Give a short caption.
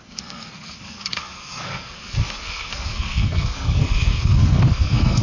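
Mountain bike riding down a rocky, gravelly trail, heard through a helmet-mounted action camera: wind buffeting the microphone with a loud low rumble, and the tyres and bike clattering over stones.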